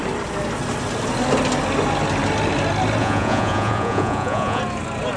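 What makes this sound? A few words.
truck engine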